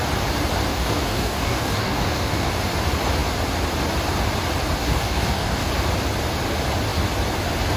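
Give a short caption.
Waterfall rushing, a steady roar of falling water.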